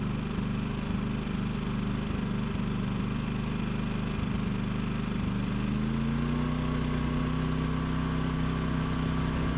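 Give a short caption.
Firman WH3200ie inverter generator starting up.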